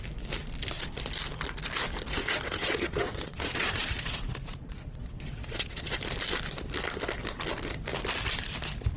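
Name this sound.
card pack wrapper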